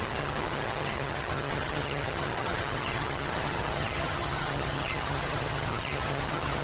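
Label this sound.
chirp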